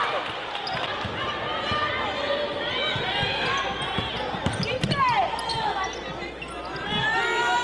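Basketball game play in a gymnasium: the ball bouncing on the hardwood court and sneakers squeaking in short sliding squeals, over the chatter and shouts of players and crowd.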